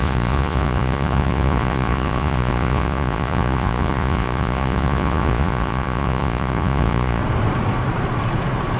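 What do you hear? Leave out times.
Car driving at highway speed, heard from inside the cabin: steady tyre and road noise with a low engine hum.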